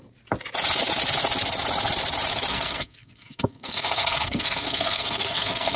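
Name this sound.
sandpaper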